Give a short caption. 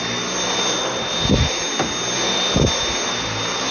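A few clicks and knocks.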